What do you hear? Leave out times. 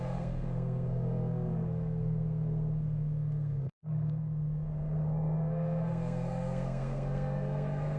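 Exhaust of a 2023 Toyota GR86's 2.4-litre flat-four with catless unequal-length headers, heard from inside the cabin while driving.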